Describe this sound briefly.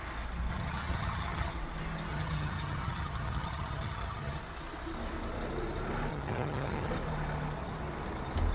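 Radio-controlled Liebherr model wheel loader working, its sound module playing a diesel-engine rumble.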